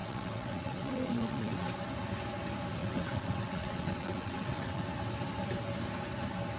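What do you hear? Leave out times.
A steady mechanical hum with a couple of steady tones in it, under a pan of chicken livers and gizzards in adobo sauce being stirred with tongs and a spatula. A single sharp click.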